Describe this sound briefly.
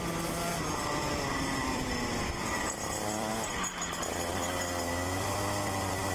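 125cc Rotax Minimax single-cylinder two-stroke kart engine running hard, heard from on the kart.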